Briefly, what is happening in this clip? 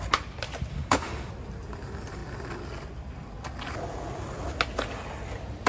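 Skateboard wheels rolling on concrete, with several sharp clacks of the board popping and landing during tricks.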